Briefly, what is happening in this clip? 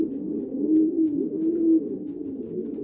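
Domestic pigeons cooing continuously.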